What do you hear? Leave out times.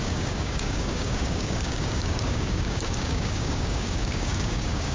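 Steady rain ambience: an unbroken hiss of rainfall with many small drop ticks scattered through it.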